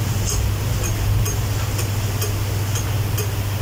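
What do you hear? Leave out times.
Victorian pendulum wall clock ticking quietly and evenly as its pendulum swings.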